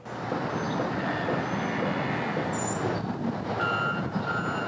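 Steady outdoor street traffic noise, with a vehicle's reversing beeper sounding a run of repeated beeps starting about three and a half seconds in.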